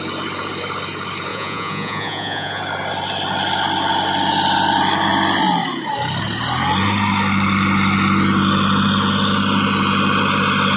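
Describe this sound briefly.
Sonalika DI 35 tractor's three-cylinder diesel engine working under load, pulling a trailer through soft sand.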